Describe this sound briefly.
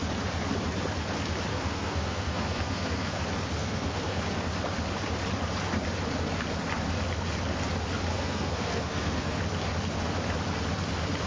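Water rushing steadily through the paddles of a canal lock as the chamber is filled or emptied around a narrowboat, with a steady low hum underneath.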